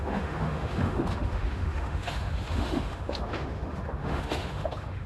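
Wind buffeting the microphone over the sound of sea water, with short splashing hisses every second or so.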